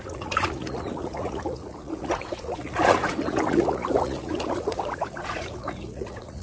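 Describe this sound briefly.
Muddy water splashing and trickling in irregular bursts as hands and a woven bamboo basket work through waist-deep water.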